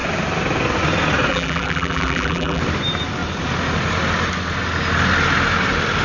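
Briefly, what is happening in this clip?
Street traffic noise on a flooded road: a steady wash of vehicle and water noise.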